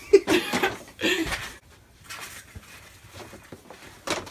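Girls laughing in short bursts for about a second and a half, with one brief sound near the end.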